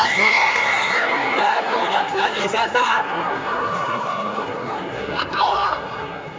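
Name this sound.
crowd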